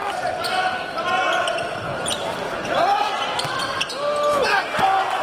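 Basketball game on a hardwood court: sneakers squeaking in short chirps as players run, and a basketball bouncing, over crowd voices in a large gym.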